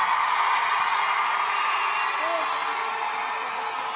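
Studio audience applauding and cheering, fading slightly toward the end.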